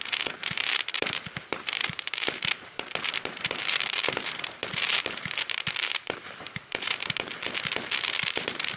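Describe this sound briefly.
A 100-shot, 2 cm-bore fireworks cake firing in rapid succession.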